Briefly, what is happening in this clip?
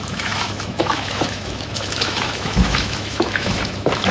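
Raw chicken pieces being turned and mixed by hand with dry seasoning in a plastic tub: irregular wet squishes and slaps of the meat, with a couple of dull thuds.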